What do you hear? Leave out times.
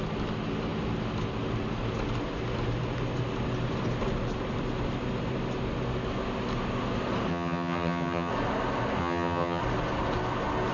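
John Deere 6230 Premium tractor's turbo diesel engine running under way, heard from inside the cab, with its variable-geometry turbo disabled.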